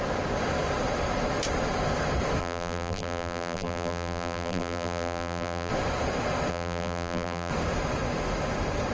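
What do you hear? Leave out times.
Steady cockpit noise of a Boeing 737-800 taxiing: its CFM56-7B engines running at idle with a low rumble and the hum of air conditioning.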